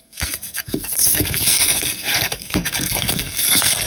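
Hands handling trading cards and plastic blister-pack packaging: rustling with irregular sharp taps and clicks, beginning after a brief silence.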